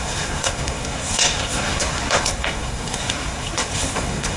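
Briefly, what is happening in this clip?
Sharp, irregular clicks and knocks of small hard objects, about eight in all.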